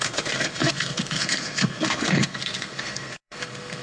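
Packaging and tape being pulled off a craft-kit box: irregular crinkling and crackling, with a louder crackle about two seconds in.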